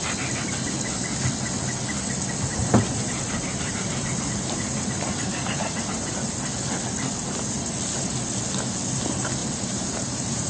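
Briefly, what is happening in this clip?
German shepherd dogs panting, over a steady high hiss.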